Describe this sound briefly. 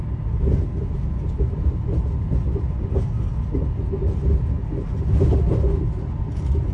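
Chiba Urban Monorail suspended car running, heard from inside the front cab: a steady low rumble from its rubber-tyred bogies in the overhead track beam.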